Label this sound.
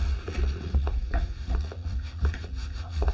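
stirring stick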